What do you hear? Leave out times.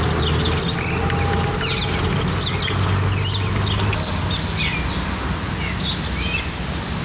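Outdoor ambience: a steady high-pitched insect drone, with many short bird chirps over it and a low hum underneath.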